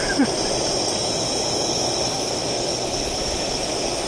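Steady outdoor background hiss with a constant high-pitched band, and a brief murmured voice sound just after the start.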